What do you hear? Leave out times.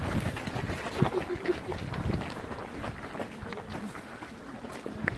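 Footsteps of a group walking on a gritty road surface, an irregular patter of scuffs and crunches, with faint voices of the walkers chatting among them.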